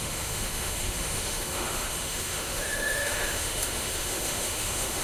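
Steady low rumble of a BMX bike in motion: wind on the microphone and tyres rolling on a concrete sidewalk.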